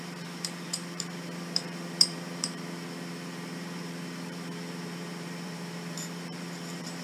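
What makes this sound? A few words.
machine hum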